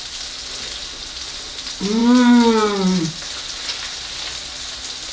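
Steak and shrimp sizzling on a hot hibachi cooking stone, a steady crackling hiss. About one and a half seconds in, a woman gives a drawn-out hum of about a second, rising then falling in pitch.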